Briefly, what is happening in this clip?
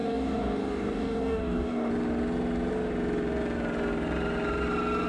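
Ford F-150 pickup doing a burnout.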